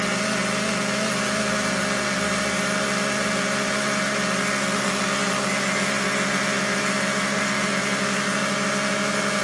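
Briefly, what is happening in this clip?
Four Traxxas two-stroke nitro engines on one RC truck, all running together with a steady, high buzz.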